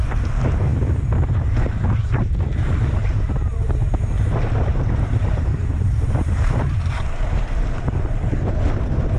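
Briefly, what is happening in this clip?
Wind buffeting the microphone of a rider-mounted camera on a BMX bike moving fast over a dirt race track, a loud steady rumble with scattered clicks and knocks from the bike and track.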